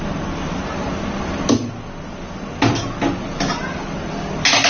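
Metal slotted spoon knocking against a cooking pot while rice is spread into it: about half a dozen sharp clinks, the loudest two close together near the end.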